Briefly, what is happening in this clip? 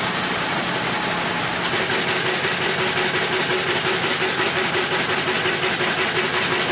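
Altai M450 multi-rip saw running and sawing wood: a steady, loud machine whine and hum whose tone shifts a couple of times.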